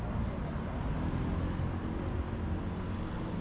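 Steady city traffic noise: motor vehicles running along a busy street.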